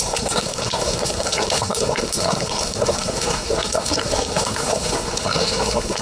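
A metal pot of white liquid boiling over an open wood fire, with a steady bubbling and frequent irregular sharp crackles and pops.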